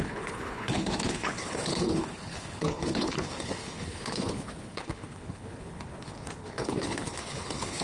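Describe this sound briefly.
Skateboards rolling on concrete, broken by sharp clacks from tail pops and landings.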